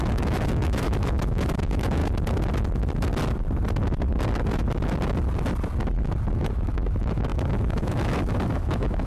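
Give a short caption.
Heavy wind buffeting the microphone at the window of a moving car, over the low rumble of road noise.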